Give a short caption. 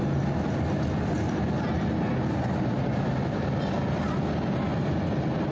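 Vintage Ikarus articulated diesel bus under way, heard from inside the passenger cabin: its engine and drivetrain drone steadily over rattling body and road noise.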